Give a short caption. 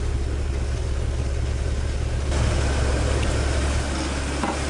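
Toyota AE86's 5-valve (20-valve) 4A-G four-cylinder on twin side-draft carburetors idling steadily, with a noisy induction sound at the engine bay.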